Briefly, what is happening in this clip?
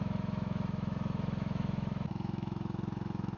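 Riding lawn mower engine running loud and steady, with an even low rumble.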